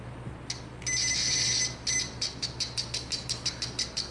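Mastech M3900 multimeter's continuity buzzer beeping on its stock test probes. A short blip comes first, then a steady beep of nearly a second, then a fast stutter of short beeps at about seven a second. This is the scratchy, non-latching continuity tone that the reviewer blames on the poor stock probes.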